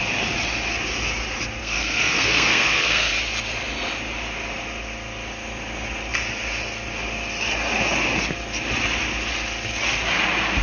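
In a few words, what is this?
stretch film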